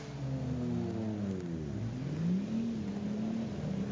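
Suzuki Jimny's engine revving as it crawls up a muddy rut, the revs falling and rising in the first half, then held fairly steady.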